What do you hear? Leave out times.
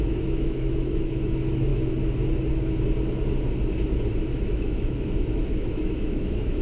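Lint 41 diesel railcar running along the line, heard inside the driver's cab: a steady, loud rumble of engine and wheels on the rails.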